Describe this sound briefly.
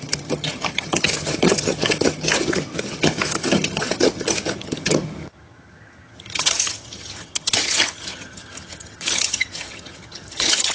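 Slime being handled at close range. First a pink slime is pressed and kneaded by hand, with dense sticky crackling and popping.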